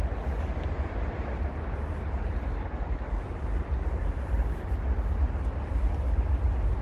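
Wind buffeting the microphone of a handheld camera outdoors: a steady, gusty low rumble with a fainter hiss above it.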